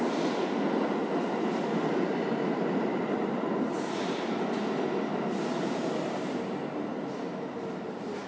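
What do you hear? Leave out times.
New York City subway train pulling into an underground station.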